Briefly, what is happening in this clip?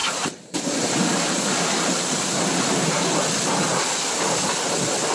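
Pressure washer running, its jet spraying water onto a car's underside and engine compartment: a steady loud hiss that cuts out briefly a few times.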